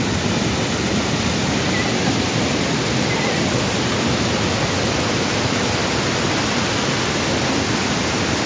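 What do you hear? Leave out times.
Waterfalls pouring over rock walls.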